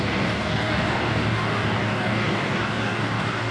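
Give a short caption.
Steady low hum and hiss of an indoor arena's background noise, with no distinct events.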